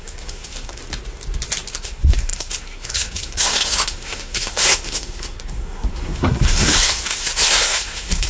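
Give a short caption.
Foil trading-card pack wrappers being torn open and crinkled by hand, in scattered rustling bursts, with a few dull knocks against the table.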